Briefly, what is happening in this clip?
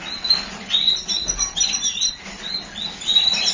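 Canary nestlings about eight days old peeping: many short, high chirps in quick irregular succession while they are handled in the nest, with a few faint handling clicks and rustles.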